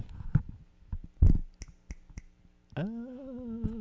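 Headset microphone being handled, possibly at its mute switch: a scatter of small clicks and taps with one louder knock about one and a half seconds in.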